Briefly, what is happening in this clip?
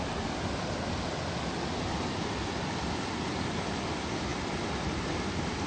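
Shallow rocky creek rushing steadily over stones and small riffles: a continuous, even wash of flowing water.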